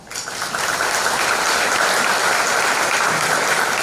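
An audience applauding, starting a moment in and holding steady.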